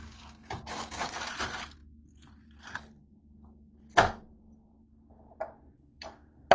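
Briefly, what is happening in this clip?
Things being handled and set down on a kitchen counter.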